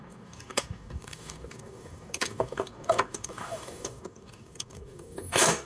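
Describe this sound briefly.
Bosch cordless screwdriver being handled with scattered clicks.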